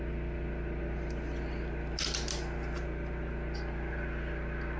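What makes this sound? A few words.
wrench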